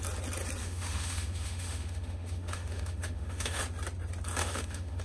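Brown kraft packing paper crumpling and crinkling in irregular bursts as hands dig through it inside a cardboard shipping box.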